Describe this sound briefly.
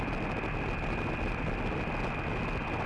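Vehicle driving on a gravel road.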